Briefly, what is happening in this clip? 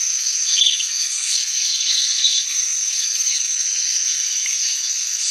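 Steady high-pitched insect chorus, with a few short chirps now and then.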